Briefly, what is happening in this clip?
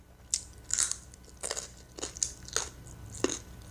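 Metal spoon and fork scraping and clinking against a plate in quick, irregular strokes as the last grains of fried rice are gathered up, with close-up chewing in between.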